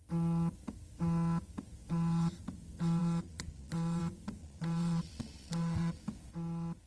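Smartphone vibrating against a desk with an incoming call, buzzing in short pulses about once a second, eight times. Near the end a rustle of bedclothes comes in.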